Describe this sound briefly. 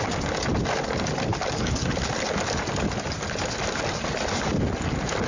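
Mountain bike descending a rough trail: tyres rolling over dirt and rocks, with a steady run of rattles and knocks from the bike and wind noise on the microphone.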